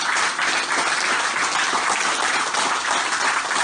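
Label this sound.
applause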